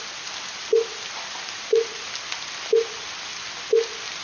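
Wooden fish (mu yu) struck at an even pace of one knock a second, five knocks, each short and quickly fading, over a steady soft patter of rain.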